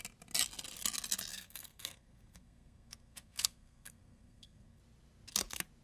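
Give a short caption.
Thin foil sweet wrapper crinkled and torn between fingertips right at the microphone, in irregular bursts of fine crackling separated by short pauses.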